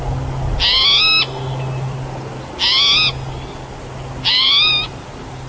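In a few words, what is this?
towhee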